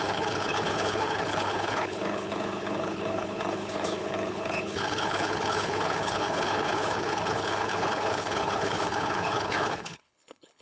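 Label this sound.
lathe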